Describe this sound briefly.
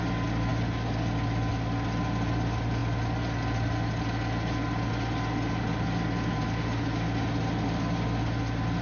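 Tractor engine running steadily under load, driving a round baler through the PTO as it picks up a windrow of grass. A steady whine sits above the engine drone.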